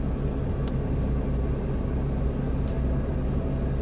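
Semi-truck's diesel engine idling steadily: a low, even rumble and hum.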